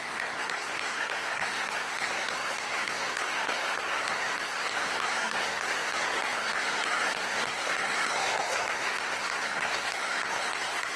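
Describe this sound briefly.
Concert audience applauding steadily after a voice-and-piano recital.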